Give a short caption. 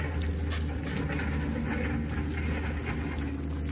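Water spraying steadily from a garden hose nozzle and splashing onto a horse, with a steady low hum underneath.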